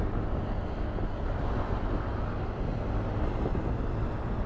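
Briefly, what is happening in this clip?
TVS Ntorq 125 scooter's single-cylinder engine running at a steady cruise around 50 km/h, mixed with wind and road noise on the onboard camera and surrounding traffic.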